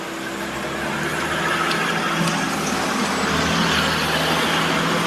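A motor vehicle passing on the road, a steady engine hum with tyre and road noise that swells louder from about half a second in.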